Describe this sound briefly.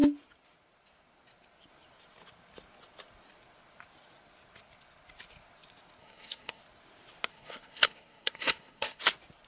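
Large knife carving mesquite wood.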